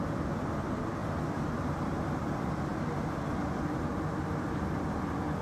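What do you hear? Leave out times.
Montreal Metro AZUR train running between stations on its rubber tyres, heard from inside the car as a steady, even running noise with a low hum.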